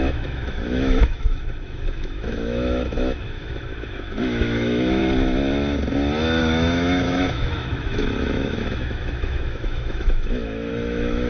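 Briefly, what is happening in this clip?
Dirt bike engine revving up and easing off again and again as the rider works the throttle and gears along the trail, over a steady low rumble of wind, with stones scraping and clattering under the tyres.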